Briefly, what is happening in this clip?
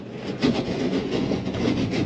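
A hand tool being worked back and forth to cut into wood wall paneling, in quick repeated strokes.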